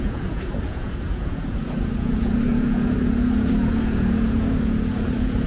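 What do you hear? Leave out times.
Street traffic rumble.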